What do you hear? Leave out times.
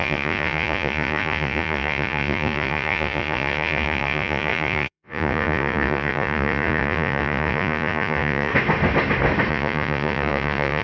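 Passenger train running at speed, heard at an open coach door: a steady rumble and rapid clatter of wheels on the rails.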